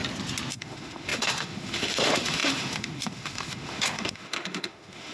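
Dry twigs and snapped sticks being handled and set down on a kindling pile, with a run of sharp clicks and cracks of wood and a few rustling scrapes.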